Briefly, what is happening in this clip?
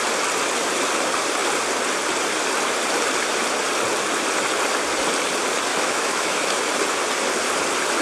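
Shallow rocky stream running over and around rocks in small riffles: a steady, even rush of water.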